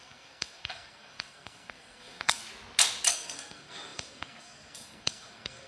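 Chalk writing on a chalkboard: irregular sharp taps as the chalk strikes the board, with short scratchy strokes, the longest about halfway through and again near the end.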